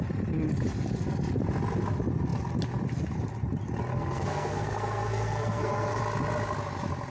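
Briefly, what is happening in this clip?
JCB backhoe loader's diesel engine running under working load, its note dipping and rising again several times as the load on it changes.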